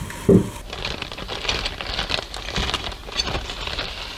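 Scissors knocked down on the table about half a second in, followed by thin clear plastic wrapping crinkling and rustling as it is handled and pulled away from a cutlery pack, dying down near the end.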